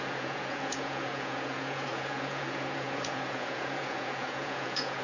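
Small metal transmission parts (washers and a gear cluster on its shaft) clicking three times as they are handled and fitted together, over a steady low hum.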